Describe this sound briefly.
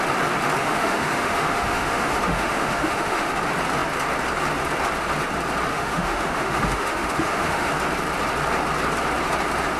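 Steady hiss of heavy rain and tyres on a wet road as a car drives.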